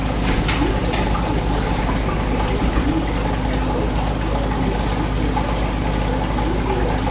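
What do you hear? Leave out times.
Steady hum with a water-like rushing noise, as of an aquarium pump or filter running.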